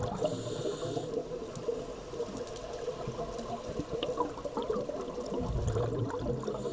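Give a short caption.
Scuba diver breathing through a regulator underwater.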